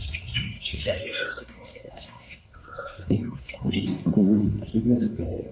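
Birds chirping and calling, with a lower wavering, cooing call near the end and a single sharp knock a little past the middle.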